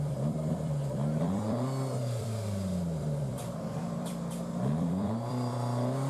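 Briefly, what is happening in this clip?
Off-road 4x4's engine revving up and down repeatedly as it crawls up out of a muddy gully, the revs dropping and climbing several times.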